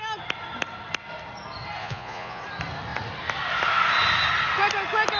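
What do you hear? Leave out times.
Indoor volleyball rally in a large, echoing hall: the ball being hit.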